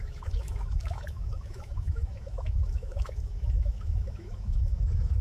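Wind rumbling unevenly on the microphone at the water's edge, with faint irregular ticks and light lapping of lake water.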